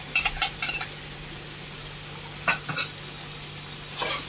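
Steel utensils clinking against a stainless steel bowl and a frying pan as a yogurt-and-spice mixture is scraped into a pan of gravy: a quick run of sharp clinks within the first second, two more about three seconds in, and a softer scrape near the end.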